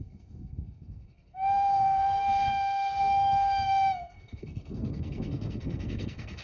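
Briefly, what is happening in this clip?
Homemade steam motorcycle's steam whistle blowing a single steady note: brief toots.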